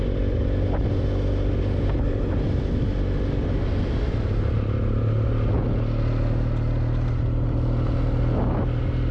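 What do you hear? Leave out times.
Motorcycle engine running steadily at a constant speed, an even drone that holds one pitch throughout.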